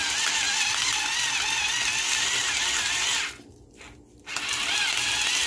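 Salt grinder being twisted over the pot, a steady ratcheting grind. It stops for about a second a little past the middle, then resumes.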